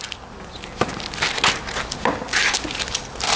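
A short rally: three sharp knocks of racket strings on ball and ball on asphalt, about half a second in, just under one and a half seconds in, and the loudest about two seconds in.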